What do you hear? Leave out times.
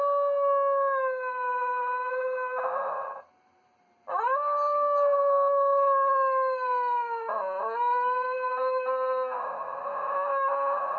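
Schnoodle (schnauzer–poodle cross) howling.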